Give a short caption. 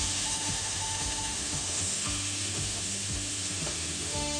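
Chopped vegetables sizzling in hot oil in an aluminium saucepan, stirred with a black plastic ladle-spoon that knocks against the pan now and then.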